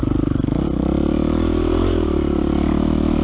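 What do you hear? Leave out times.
Enduro dirt bike engines.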